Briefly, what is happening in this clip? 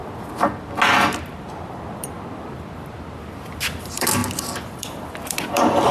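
Metal parts of a pedal cluster being handled on a metal workbench: separate clanks and scrapes.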